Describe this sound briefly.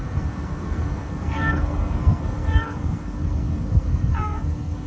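Small black cat meowing repeatedly.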